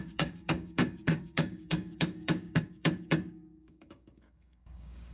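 A hammer tapping the strut's lower mounting bolt, about fifteen quick strikes at four to five a second, each with a short metallic ring. It stops about three and a half seconds in. The taps are meant to drive the bolt through the strut and knuckle holes.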